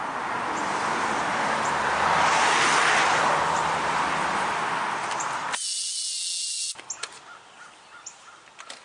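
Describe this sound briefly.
Cordless drill spinning a composite polishing wheel against the pad contact surfaces of a brake caliper bracket, cleaning the rust off them. It runs in three short bursts with a high motor whine, and in between there is a longer stretch of abrasive hissing that swells and fades.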